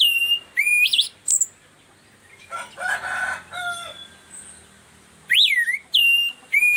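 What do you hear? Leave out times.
Caged orange-sided thrush (anis cendana) singing in bursts of varied chirps and whistles with quick rising and falling slides, short pauses between phrases.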